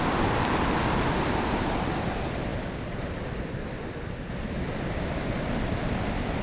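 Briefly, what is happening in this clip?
Wind rushing over the microphone of a camera mounted on a radio-controlled Floater-Jet model plane in flight.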